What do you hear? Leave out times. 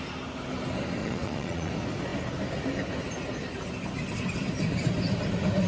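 Electric freight train passing close by.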